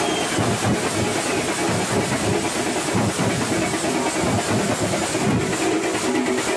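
A street drum troupe beating skin-headed drums with sticks in a fast, continuous rattle of strokes, with metal hand cymbals clashing along.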